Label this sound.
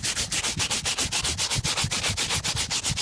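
shoe brush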